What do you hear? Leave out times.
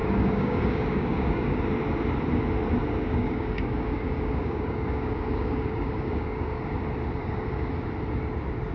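WAP-7 electric locomotive hauling an express train past at speed.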